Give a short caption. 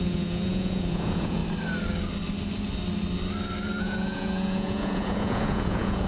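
TBS Discovery quadcopter's brushless motors and propellers running in flight, heard from the camera on board: a steady buzzing hum whose pitch rises and falls gently with throttle, over air rush, with a thin high whine held throughout.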